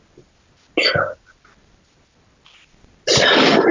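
A person's breath near the microphone, heard twice: a short breath about half a second in, then a longer, louder one near the end.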